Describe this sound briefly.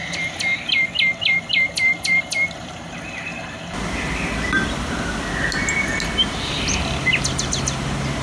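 Metal fork clicking and scraping against a glass bowl as soft boiled potatoes are pressed and mashed, with repeated high chirping in the background.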